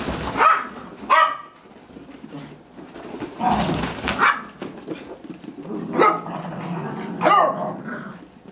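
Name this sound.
dog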